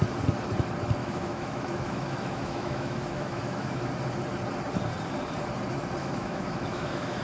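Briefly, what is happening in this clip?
Steady background hum.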